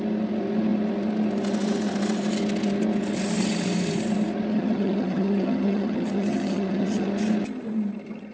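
Wood lathe running with a steady motor hum. From about one and a half seconds in, a gouge cuts across the face of the spinning wooden blank for a few seconds, adding a rushing scrape. The hum drops away near the end, followed by a short knock.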